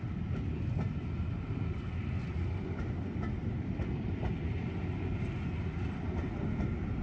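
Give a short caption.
West Coast Railways charter train's passenger coaches rolling past close by: a steady rumble of wheels on the rails with a faint clickety-clack.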